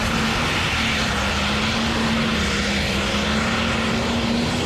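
Diesel super stock pulling tractor's engine running flat out under full load as it drags the weight sled down the track, a loud, steady drone whose pitch holds nearly constant.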